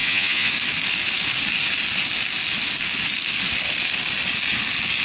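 Lamb cutlets sizzling on a grill grate over a wood campfire: a steady hiss with a few faint ticks.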